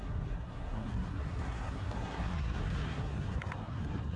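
Wind rumbling on the microphone, a loud, even low-pitched noise, with two short clicks near the end. The electric go-kart pulling away makes little sound of its own under it.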